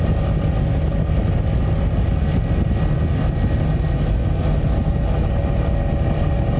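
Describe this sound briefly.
Yamaha Fazer 250's single-cylinder engine running steadily at a constant cruise, with wind rush over the bike-mounted camera.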